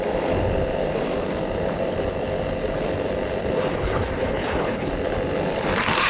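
Crickets chirring in one steady, unbroken high drone, with a short rustle of handling about six seconds in.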